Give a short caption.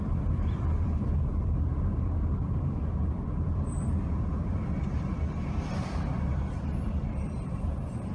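Car driving slowly in town traffic: a steady low rumble of engine and tyre noise, with one brief sharp sound late on.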